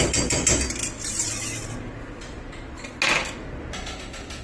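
Wire whisk beating caramel sauce in a stainless steel pot, its wires clicking quickly against the pot's sides, about six or seven strikes a second, for the first second before it stops. A single sharp knock follows about three seconds in.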